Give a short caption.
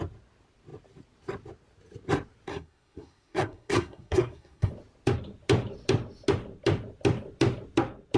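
Hand knocking a plywood front baffle into a subwoofer cabinet to seat it.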